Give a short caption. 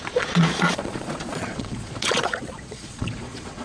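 Water splashing and knocks in a small aluminum boat as a largemouth bass is handled and released by hand.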